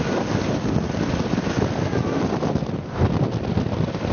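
Wind buffeting the microphone over a rough, irregular rumble from a trailer being towed over a dirt track by a riding lawnmower.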